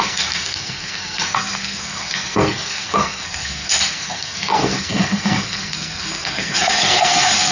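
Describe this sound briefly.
Sliced onions and ginger-garlic paste sizzling in oil in a frying pan while a wooden slotted spatula stirs and scrapes them, with frequent light knocks of the spatula against the pan.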